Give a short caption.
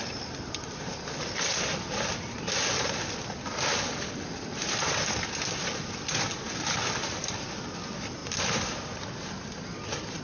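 Steady high-pitched buzzing of insects, with scattered faint clicks.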